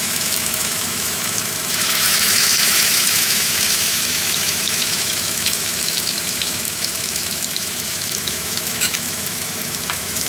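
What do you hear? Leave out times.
Skinless chicken longganisa sizzling as it fries in hot oil in a pan.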